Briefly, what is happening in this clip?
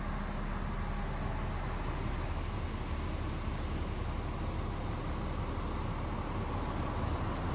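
Scania P450's 13-litre six-cylinder Euro 6 diesel engine idling steadily, heard from inside the cab.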